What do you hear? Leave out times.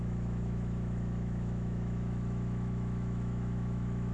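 A small engine running steadily at one constant speed, a low drone that stays the same throughout, aboard a bowfishing boat.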